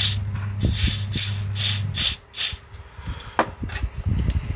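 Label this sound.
spray can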